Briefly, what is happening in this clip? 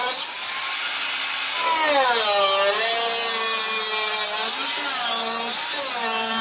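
Angle grinder cutting through a car's sheet-metal body panel, its whine dipping and rising again and again as the disc bites into the steel and eases off.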